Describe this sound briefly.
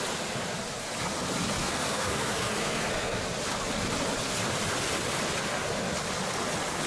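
Small Black Sea waves breaking on a pebble beach.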